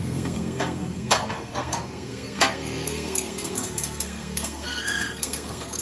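Truck engine running with a steady low note, loudest near the start and easing off. A few sharp knocks about one and two and a half seconds in.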